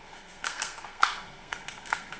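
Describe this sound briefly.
Hands crinkling and handling the thin plastic wrapper and plastic cup of a Cadbury Dairy Milk Lickables, with scattered sharp crackles and clicks.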